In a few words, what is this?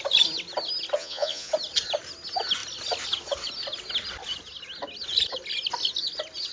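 chicken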